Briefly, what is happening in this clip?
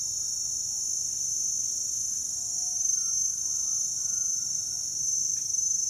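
Steady high-pitched drone of an insect chorus in an orchard.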